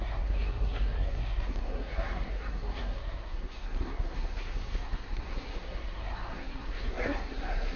Walked through the underpass from the station platform to station exit, Binaural recordings, Zoom H4n+ Soundman OKM II
Yilan County, Taiwan, November 2013